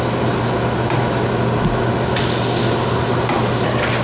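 Stovetop cooking in a pan of tomato sauce: a steady hiss over a low hum, with a few light clicks of a metal spoon against the pan and a brief brighter hiss about two and a half seconds in.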